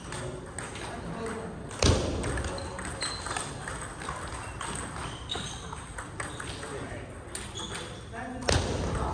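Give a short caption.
Table tennis rallies: the ping-pong ball clicking off paddles and table in quick back-and-forth exchanges, over a steady murmur of voices in a large hall.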